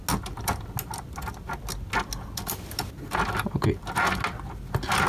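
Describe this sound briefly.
Hard plastic Bakugan toy parts clicking and knocking as the Impalaton vehicle is pressed and fitted onto the Dharak figure by hand.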